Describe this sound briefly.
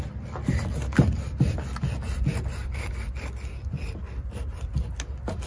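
Fillet knife sawing through the skin and flesh of a flathead catfish against a wooden board.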